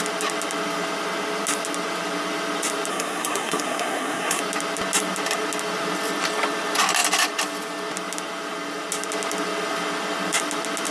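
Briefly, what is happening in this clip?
Light, irregular metallic clinks and taps of a small stainless wire-mesh grate being handled and fitted into a sheet-steel stove box on a steel table, over a steady hum.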